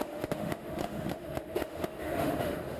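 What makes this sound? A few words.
paintball marker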